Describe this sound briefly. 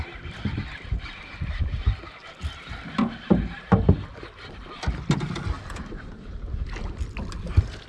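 Baitcasting reel being cranked as a hooked largemouth bass is fought to the boat, with scattered clicks and knocks over a low rumble.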